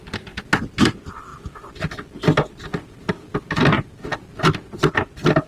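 Irregular clicks, taps and knocks of hard plastic parts being handled and fitted together: a plastic perch being pushed into place on a plastic bird feeder.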